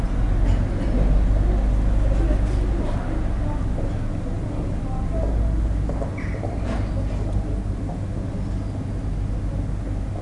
Eguisheim, Place de l'Eglise, Frankreich - Church's place
Ambience in a quiet place in a quiet village: Some birds, some voices, traffic noise in the distance.